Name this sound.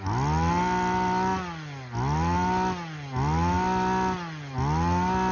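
brush cutter engine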